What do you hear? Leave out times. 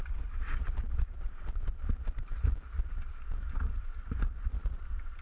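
Wind buffeting the microphone of a bike-mounted camera on a mountain-bike descent, with frequent rattles and knocks from the bike jolting over rocky trail.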